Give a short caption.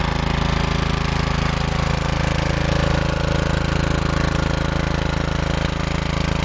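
Honda GX240 single-cylinder four-stroke engine running steadily.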